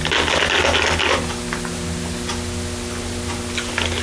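A quick run of small, sharp clicks and rattles lasting about a second, then only a faint steady electrical hum.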